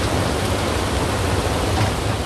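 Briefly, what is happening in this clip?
Heavy tropical downpour pouring onto open swamp water, a steady, even hiss of rain.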